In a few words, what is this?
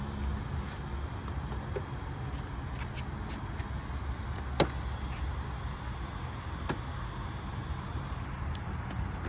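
plastic clips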